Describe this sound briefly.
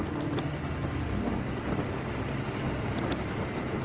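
Motorcycle engine running steadily under way, with wind noise on the helmet microphone.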